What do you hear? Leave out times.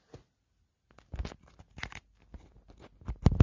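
Handling noise.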